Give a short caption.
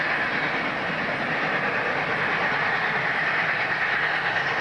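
Oil-fired SNCF 141R class 2-8-2 steam locomotive and its train of coaches passing.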